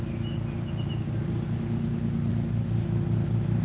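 A steady engine hum that grows slowly louder, with a few faint high chirps in the first second.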